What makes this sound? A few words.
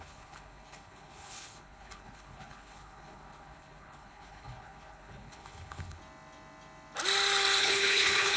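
camera motor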